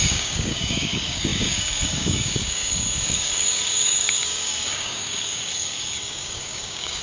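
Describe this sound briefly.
Walkera V400D02 electric radio-controlled helicopter in flight: a steady high-pitched whine of its motor and rotor.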